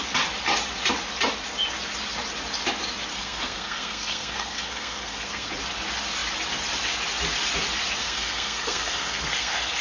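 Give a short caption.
Pieces of banga mary fish frying in hot oil in a skillet: a steady sizzle.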